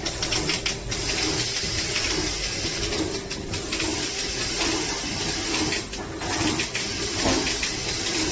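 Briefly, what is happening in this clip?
Pillow-type flow-wrapping machine for single tape rolls running steadily: a dense, continuous mechanical whirr with occasional clicks.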